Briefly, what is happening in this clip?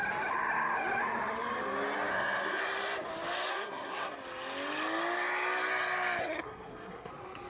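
Drift cars sliding under power: engines revving hard, their pitch rising and falling with the throttle, over the hiss and squeal of spinning tyres.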